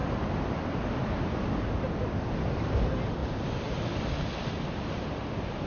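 Ocean surf breaking and washing against the rocks of a jetty, a steady loud rush, with a wave crashing into spray about three and a half seconds in. Wind buffets the microphone underneath.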